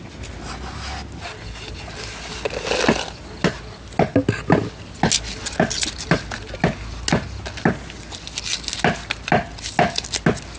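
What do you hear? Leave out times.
Wooden pestle pounding shallots, garlic and red chilies in a wooden mortar.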